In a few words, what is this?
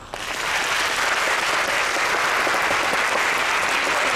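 applause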